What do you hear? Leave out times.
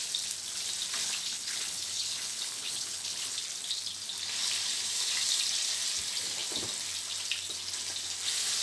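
Chicken wings deep-frying in hot oil in a steel wok.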